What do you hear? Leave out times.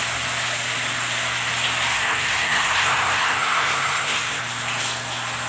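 Shower spray running onto a person's head and body in a small tiled bathroom: a steady hiss of falling water that swells and changes as it splashes over hair, face and hands.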